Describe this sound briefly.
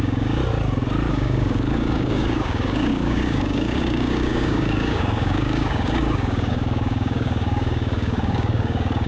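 KTM 350 four-stroke single-cylinder enduro bike engine running as it is ridden off-road, its note rising and falling with the throttle.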